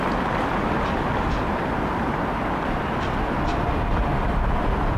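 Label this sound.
rail vehicle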